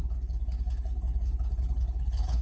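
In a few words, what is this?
truck engine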